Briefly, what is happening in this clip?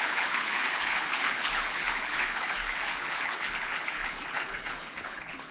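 Large audience applauding.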